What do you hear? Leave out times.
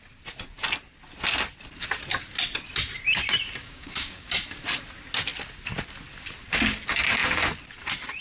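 A machete striking and splitting a green bamboo pole: irregular sharp knocks and cracks of the splitting bamboo.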